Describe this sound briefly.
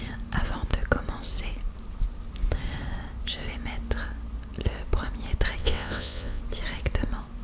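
Soft whispering close to a microphone, in short phrases, with many short clicks between them.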